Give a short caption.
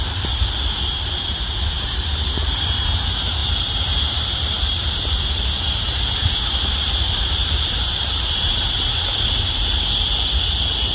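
A steady, unbroken chorus of cicadas buzzing high and continuous, with a low rumble underneath.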